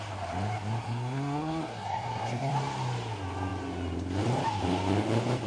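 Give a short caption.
Locost Seven-style kit car's engine revved hard and backed off again and again.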